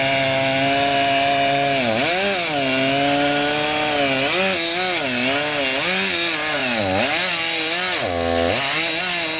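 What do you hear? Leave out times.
Stihl MS 461 two-stroke chainsaw running at high revs, cutting through a large tree trunk.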